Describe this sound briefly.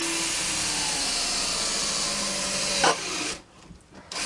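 Power drill drilling out a rivet in a gauntlet's metal plate.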